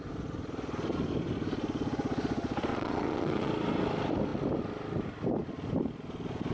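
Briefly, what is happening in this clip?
Motorcycle engine running while under way.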